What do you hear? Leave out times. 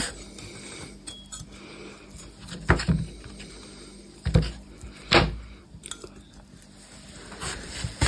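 Large kitchen knife slicing through cured meat and knocking on a wooden cutting board: five separate cuts at irregular intervals, each a short scrape ending in a sharp knock.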